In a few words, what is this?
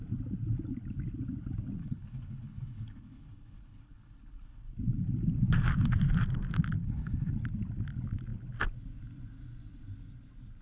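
underwater water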